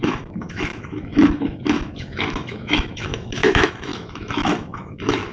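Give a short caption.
Teeth biting and crunching into a tray-frozen slab of coloured ice, close to the mic.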